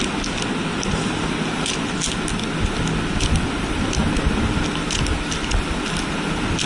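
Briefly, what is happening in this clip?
Stickerless 4x4 speed cube being turned quickly by hand: a string of irregular sharp plastic clicks and clacks as the layers snap round, during the 3x3 stage of the solve.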